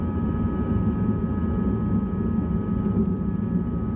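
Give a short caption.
Cabin noise of a CRJ200 regional jet at takeoff thrust: its rear-mounted GE CF34 turbofans give a steady high whine over a dense rumble through the takeoff roll and into the climb.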